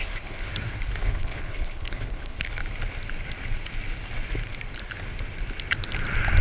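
Skis ploughing through deep powder snow, with loose snow hissing and ticking against the camera and a steady low wind rumble on the microphone. The snow noise grows louder near the end as the camera is buried in spray.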